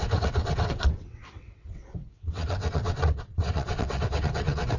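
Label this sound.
rubbing metal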